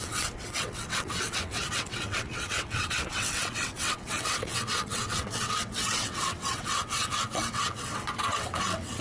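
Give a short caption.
A folded cloth rubbing and pressing a flatbread against a hot iron griddle over a wood fire, a dense irregular scraping with crackling clicks and a few short pauses.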